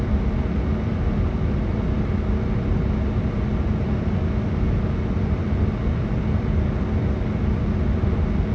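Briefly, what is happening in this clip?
Air vent blowing steadily: a constant rush of air with a low rumble and a faint steady hum running under it.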